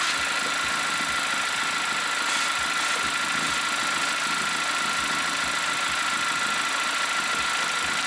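Parked 10th-generation Honda Accord running, a steady mechanical hum with a thin steady whine above it.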